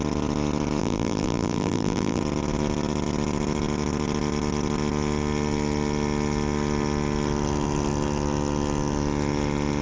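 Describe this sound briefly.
Honda Ruckus scooter's 49cc single-cylinder four-stroke engine running at a steady pitch while cruising on the highway, with wind rushing over the microphone.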